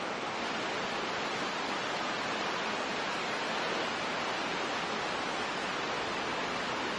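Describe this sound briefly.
Steady rushing of a fast mountain river, with the low rumble of a narrow-gauge train fading as it draws away.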